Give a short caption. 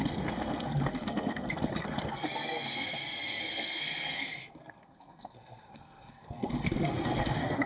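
Scuba diver breathing through a regulator underwater.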